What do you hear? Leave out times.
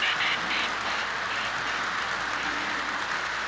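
Lionel O-gauge freight cars rolling past on three-rail track.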